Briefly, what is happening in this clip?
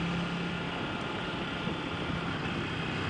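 Aprilia RS 660's parallel-twin engine running at low, steady revs through an Akrapovic full exhaust, over wind and road noise.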